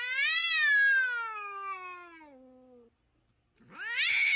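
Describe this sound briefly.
A tabby cat meowing loudly and repeatedly: about six drawn-out meows, the longer ones sliding down in pitch.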